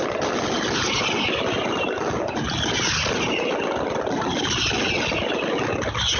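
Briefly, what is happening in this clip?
Bolognese-style ground fireworks battery going off: a dense, continuous crackle of rapid small explosions from fountains and crackling stars.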